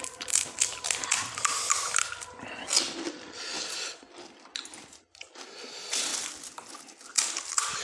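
Crisp, hollow panipuri (golgappa) shells cracking as they are poked open with the thumb and crunched between the teeth, with chewing: a quick, irregular run of crunches and crackles with a brief lull about halfway through.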